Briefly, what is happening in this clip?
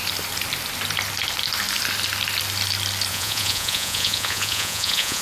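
Masala-coated seer fish steaks shallow-frying in ghee on a low flame, just turned over: a soft, steady sizzle with many small scattered crackles and pops.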